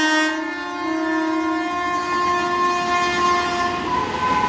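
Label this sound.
train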